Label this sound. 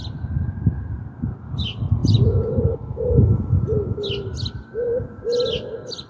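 pigeon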